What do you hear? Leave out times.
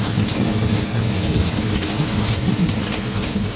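Steady rain falling close to the microphone, with many small drop hits.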